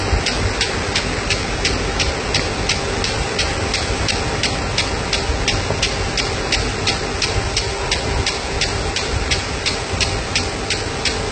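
Impact sprinkler ticking steadily, about three sharp clicks a second, as its arm strikes the water jet and steps it round while watering the field.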